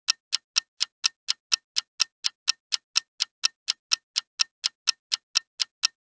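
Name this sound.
ticking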